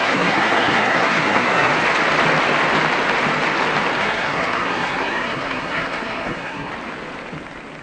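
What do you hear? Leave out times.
Large audience applauding.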